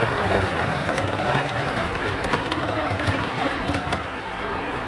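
Hornby Class 395 Javelin model electric train running slowly along the layout's track while being run in: a motor hum and wheels clicking over the rail joints, fading as the train moves away.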